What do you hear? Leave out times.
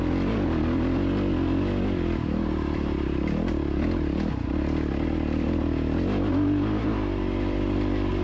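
Yamaha WR450F dirt bike's single-cylinder four-stroke engine running under way on a rocky trail, its pitch rising and falling as the throttle opens and closes.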